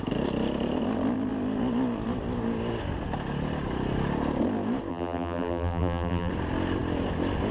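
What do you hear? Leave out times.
KTM 250 EXC-F's single-cylinder four-stroke engine revving up and down as the enduro bike is ridden hard along a rough dirt trail, with a few knocks from the terrain.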